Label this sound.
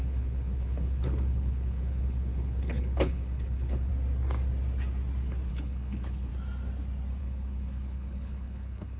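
liftgate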